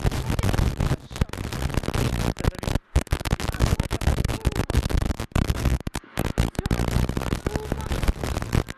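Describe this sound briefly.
Rally car driven hard on a stage, heard from inside the cabin: engine running at high revs under heavy road and tyre noise. The sound is loud, harsh and distorted, with brief dropouts to silence, the sign of an overloaded onboard microphone.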